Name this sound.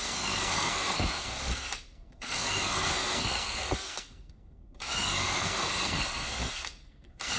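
cordless drill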